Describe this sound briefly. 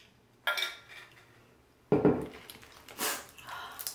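Boiled crawfish being peeled by hand: shells cracking and snapping in sharp, irregular clicks.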